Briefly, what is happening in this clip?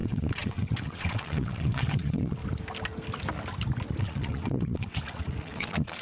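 Outrigger boat at sea: a steady low rumble of water and wind against the hull and microphone. Scattered light clicks and rustles come from the nylon net being pulled in over the side.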